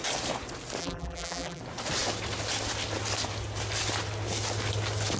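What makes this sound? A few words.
footsteps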